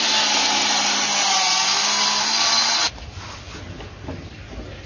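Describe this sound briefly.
Angle grinder with a diamond cutting disc running and slicing lengthwise through PVC pipe, the motor's pitch wavering as it takes and sheds load.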